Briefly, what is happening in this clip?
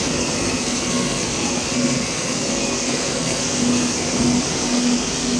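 Steady machinery hum in a factory hall.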